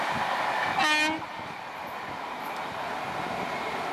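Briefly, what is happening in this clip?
Coaches of an express rushing past at about 95–100 km/h.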